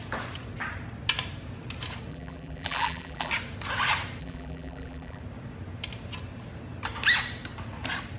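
Salad greens and crisp iceberg lettuce handled and torn apart by hand on a cutting board and sheet pan: scattered short crunches and rustles, over a steady low hum.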